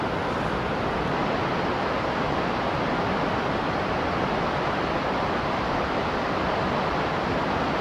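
Whitewater rapids of a fast mountain river rushing over boulders: a steady, unbroken rush of water noise.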